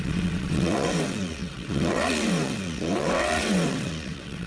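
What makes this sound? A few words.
motorcycle engine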